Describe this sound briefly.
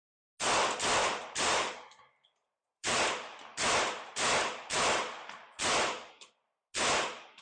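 Semi-automatic .22 WMR (22 Magnum) rifle built on a Bear Creek Arsenal AR-15 upper, firing about fourteen shots in three quick strings of three, five and six.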